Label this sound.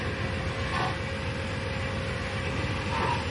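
steam locomotive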